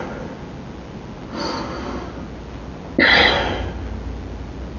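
A person breathing slowly through a held yoga stretch: a faint breath about one and a half seconds in, then a sudden, louder breath a little past halfway that trails off.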